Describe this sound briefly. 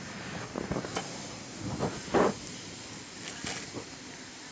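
Steady hiss of a glassblowing hot shop.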